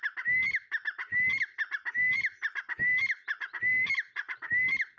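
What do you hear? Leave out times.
A Dakhni teetar calling.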